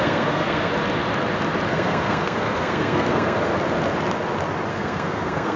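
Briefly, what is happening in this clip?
Boeing 777 airliner on landing approach, its twin jet engines heard as a steady rushing rumble just after it passes overhead. The sound slowly dulls and eases as the jet moves away.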